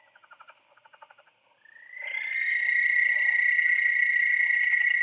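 Audio files played back through MATLAB for spectrum analysis: a high, steady tone with a rapid pulsing texture. It is faint and broken at first, then glides up slightly and becomes much louder about two seconds in.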